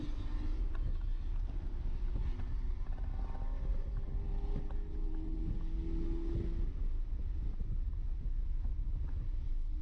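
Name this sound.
car engine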